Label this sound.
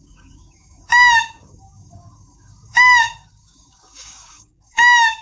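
lure call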